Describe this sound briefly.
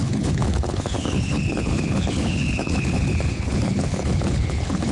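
A nighttime mascletà firework barrage: a dense, unbroken rattle of firecracker bangs and crackling.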